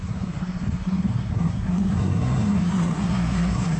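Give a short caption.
ATV engine running under load on a steep trail climb.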